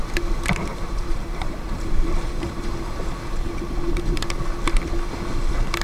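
River water rushing and splashing around an inflatable kayak running a riffle, with scattered sharp splashes and a steady low hum underneath.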